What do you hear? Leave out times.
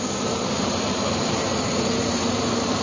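Robotic wire-fed (MIG/MAG) welding arc crackling and hissing steadily as the torch lays a bead around a flange joint on a slowly rotating steel pipe.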